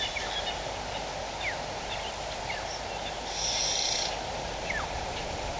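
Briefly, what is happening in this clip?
Wild birds calling at a waterhole: scattered short, high whistle notes that fall in pitch, with a few brief buzzy bursts, over a steady hiss.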